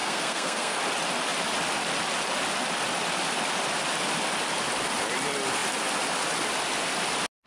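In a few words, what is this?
stream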